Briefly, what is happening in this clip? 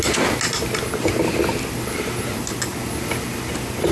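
Scattered light metallic clicks and taps of steel bolts, washers and nuts being fitted and turned by hand in the slots of a mini lathe's motor mount, over a faint steady hum.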